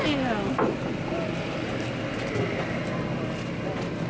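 A young child's high voice for under a second, cut by a single sharp knock, then steady outdoor background noise.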